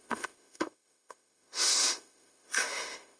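A woman sniffing once through her nose, a short breathy burst a little past halfway, among a few faint small clicks, with one sharper click just after.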